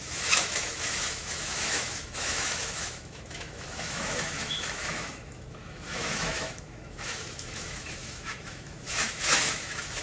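Clear plastic packaging bag crinkling and rustling irregularly as a 3D printer is worked loose and lifted out of it, with louder rustles just after the start and again near the end.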